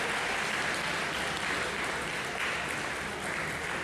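Audience applauding: dense, steady clapping with a few louder swells.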